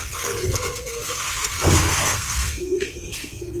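Plastic bag rustling softly as flour is shaken and emptied from it into a bowl, fading out after about two seconds, with faint low cooing in the background.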